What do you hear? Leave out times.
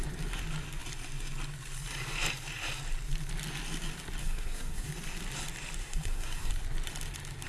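Wind rumbling on the microphone of a pole-mounted action camera, with the hiss and scrape of a snowboard sliding over packed snow.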